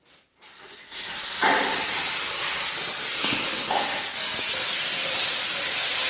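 A steady, high hiss that sets in about half a second in and holds without a break.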